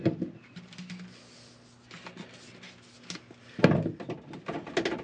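Rigid PVC pipe and fittings being handled and laid down on a plywood deck: scattered light knocks and clicks, with a louder knock about three and a half seconds in followed by a few quicker clicks.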